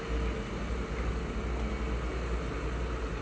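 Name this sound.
excavator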